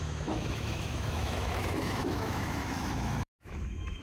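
Steady outdoor background noise with a low rumble and a couple of faint knocks; it cuts off suddenly near the end.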